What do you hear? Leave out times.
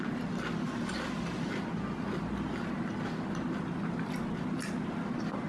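Potato chips being crunched and chewed.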